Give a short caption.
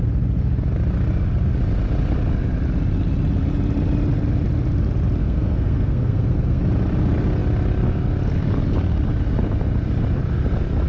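Wind rushing over the camera over the steady running of a Peugeot Métropolis three-wheeled scooter's engine while riding.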